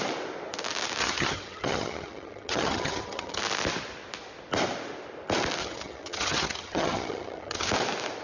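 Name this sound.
fireworks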